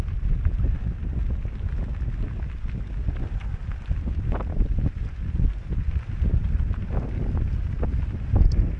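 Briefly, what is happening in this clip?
Wind buffeting the microphone of a camera on a moving mountain bike, over the rumble of knobby tyres rolling on a loose gravel track, with scattered rattles and knocks as the bike jolts over stones.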